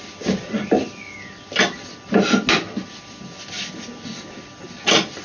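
Scattered light knocks and clicks, about seven, from hands working a stopped wood lathe's tool rest and the sycamore blank; the sharpest comes about two and a half seconds in.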